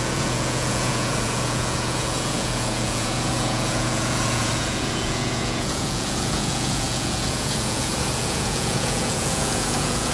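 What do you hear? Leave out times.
New Holland 8070 combine harvester running steadily while harvesting rice, a continuous engine drone with the machine's cutting and threshing noise.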